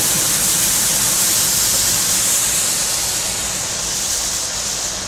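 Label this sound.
flare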